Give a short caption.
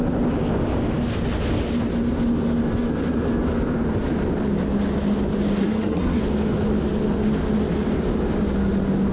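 Jet ski engine running under way, with wind and water rushing.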